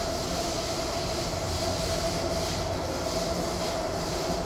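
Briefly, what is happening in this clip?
Interior of an SMRT C751B metro train car running at speed through a tunnel: a steady rumble of the wheels and car with a constant whine underneath.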